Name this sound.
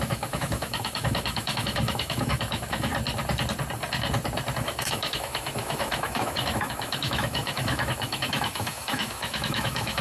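spinning wheel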